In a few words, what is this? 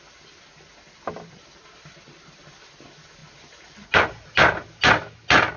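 tool strikes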